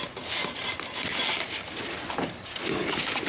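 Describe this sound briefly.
Irregular metal clinks, scrapes and rustles of tools and a used oil filter being handled in a workshop.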